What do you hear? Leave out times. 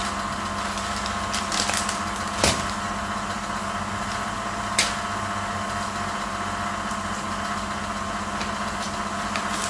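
Masking tape being peeled off freshly painted bodywork.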